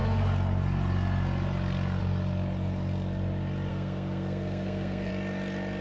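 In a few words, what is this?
engine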